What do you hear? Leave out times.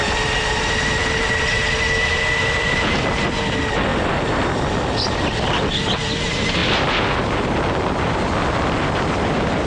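Go-kart running at speed, heard from the driver's seat: its motor whine glides down and up as the kart slows for corners and accelerates out of them.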